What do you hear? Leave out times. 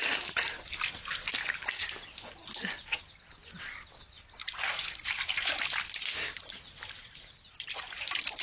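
Water scooped by hand from a pot and splashed in washing, in irregular sloshing splashes with short pauses.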